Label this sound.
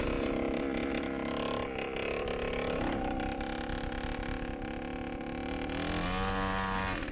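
RC car engine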